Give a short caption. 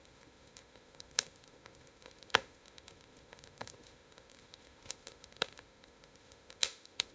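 Wood fire crackling in a fire pit: irregular sharp pops and snaps, some much louder than the rest, over a faint hiss.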